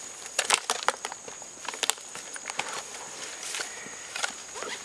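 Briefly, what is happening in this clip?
Insects droning in one steady high-pitched tone, with scattered rustles, footsteps and sharp clicks of someone moving in grass and leaf litter.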